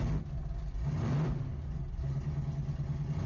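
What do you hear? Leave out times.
Ford Pinto engine running just after a cold start, after sitting about four months, with a steady low drone and several short uneven surges in speed.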